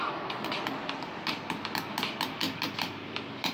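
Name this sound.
watch bracelet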